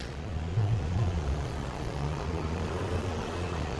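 Street traffic: a steady low rumble with a vehicle engine hum, loudest about a second in.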